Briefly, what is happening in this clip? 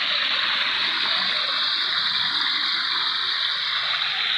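Small waterfall splashing over rocks into a pool, a steady rush of running water.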